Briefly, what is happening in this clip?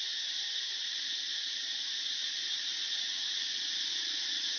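Insect chorus in a forest: a steady, high-pitched drone that does not let up.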